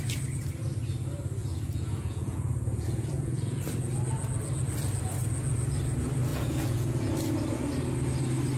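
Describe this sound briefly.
Steady low rumble with a faint, thin high-pitched whine held above it and a few soft clicks.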